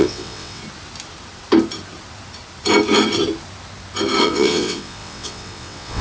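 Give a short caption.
Steel parts knocking and clinking as a tapped steel mounting plate and linear-bearing carriage are worked loose from a drill press vise and handled: a few sharp knocks and two short bouts of ringing metal rattle.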